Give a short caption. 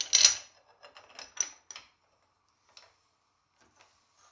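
Scattered metal clicks and clinks from a Park Tool HHP-3 headset bearing press being handled and turned on a bike's head tube.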